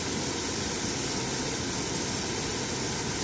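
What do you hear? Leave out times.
Waterfall pouring onto rock, a steady unbroken rush of falling water.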